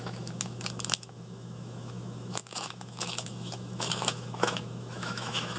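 Clear plastic packaging crinkling and rustling as it is handled, in faint scattered rustles with a few sharper clicks.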